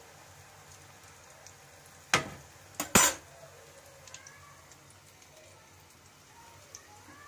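Potato pieces deep-frying in hot oil in a kadhai, a steady sizzle. About two seconds in come three sharp metal clanks close together, the loudest of them a second later, as a metal spatula knocks against the pan and cooktop.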